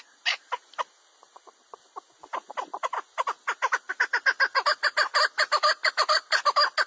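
Chukar partridge calling: a few spaced notes at first, then a rapid run of repeated clucking notes, about six a second, that builds and grows loud from about two and a half seconds in.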